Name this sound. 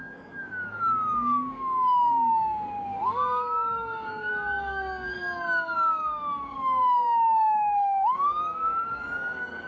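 siren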